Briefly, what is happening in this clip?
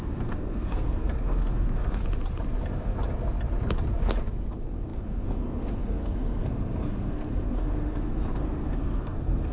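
Steady engine and road rumble heard from inside a moving car.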